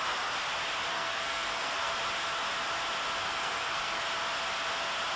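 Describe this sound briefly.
The EFX Racer model plane's motor and propeller running steadily in flight, heard from a camera mounted on the plane's nose: a loud, even whine with a high steady tone over dense wind and propeller rush.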